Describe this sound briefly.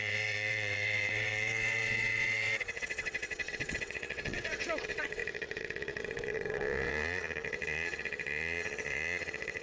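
Kymco Movie scooter engine revving during spins.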